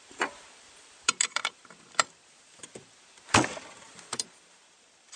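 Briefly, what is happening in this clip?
Irregular metallic clicks, clinks and short rattles of hands handling a chainsaw's spark plug boot and spark plug as they are taken off the cylinder head.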